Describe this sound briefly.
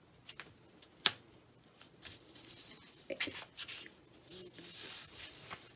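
A sheet of paper being folded in half and smoothed flat by hand: faint rustling and sliding with scattered crisp clicks.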